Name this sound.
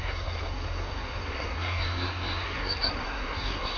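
train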